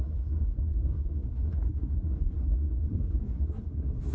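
Steady low rumble inside the cab of a Cummins diesel pickup driving on a gravel road: engine drone mixed with tyre and road noise.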